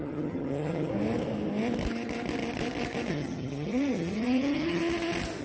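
Drag race car engines revving hard, their pitch climbing, dipping and climbing again several times, then falling away near the end.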